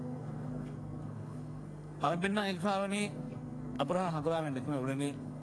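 Dubbed dialogue: a man speaking in two short stretches, starting about one and a half seconds in and again about three and a half seconds in, over a steady low hum.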